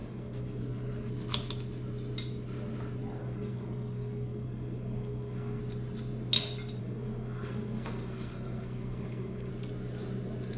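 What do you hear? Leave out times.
Scattered sharp clinks and taps of a knife and steel bowl against a glass countertop as a lime is cut and squeezed.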